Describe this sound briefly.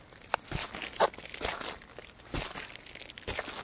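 Eggs being beaten with a fork in a bowl.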